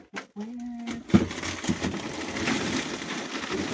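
An upright freezer door opening with a sharp knock about a second in, followed by about three seconds of continuous crinkling and rustling of plastic zip-top freezer bags as frozen produce is handled.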